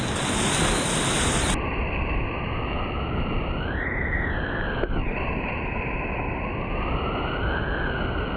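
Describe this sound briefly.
Loud, steady rush of whitewater rapids heard on a kayaker's action camera, with wind buffeting the microphone.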